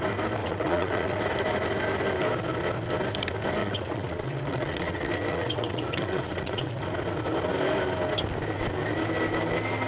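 Rallycross supercar engine running hard under race load, heard from a camera mounted on the car, its pitch shifting as it accelerates and shifts. Scattered sharp clicks and knocks come through over the engine.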